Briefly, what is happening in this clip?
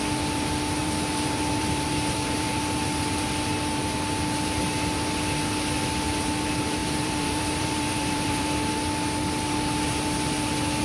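Wet shell transport fan in a palm oil mill running steadily: a loud industrial blower drone with a hiss of air and several steady tones.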